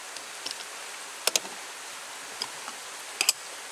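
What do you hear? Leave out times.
Steady rush of a shallow stream running over stones, with scattered sharp clicks and knocks of coffee gear being handled, including a jar lid being worked off.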